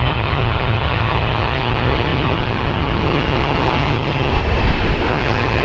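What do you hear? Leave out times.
Airbus A340-300's four CFM56-5C4 turbofan engines at takeoff thrust on the takeoff roll: a loud, steady jet roar and rumble. A faint high fan whine falls slightly in pitch as the jet passes, and the sound dulls as it moves away.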